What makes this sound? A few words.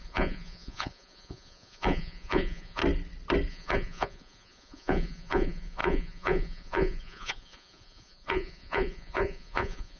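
wood chopping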